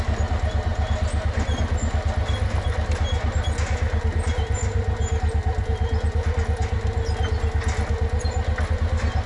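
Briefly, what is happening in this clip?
The engine of the vehicle towing the sawmill trailer runs steadily with an even, fast pulse.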